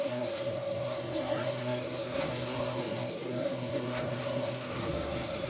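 Hydraulic concrete-block press running: its electric motor and hydraulic pump give a steady whine over a low hum while the mould lifts off freshly pressed hollow blocks. A single click comes about four seconds in, and the low hum changes pitch about five seconds in.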